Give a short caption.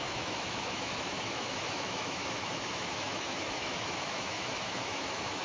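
Heavy rain pouring down steadily, a dense even hiss with no rhythm.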